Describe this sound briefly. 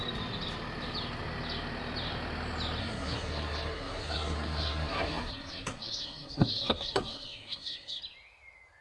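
Small birds chirping over and over with short falling calls, over the running engine and tyres of a Mercedes-Benz S-Class as it pulls up and stops.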